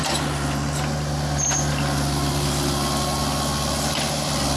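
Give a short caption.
Kubota mini excavator's diesel engine running steadily under working load, with repeated knocks, clanks and cracks as its rake attachment digs through soil and drags brush.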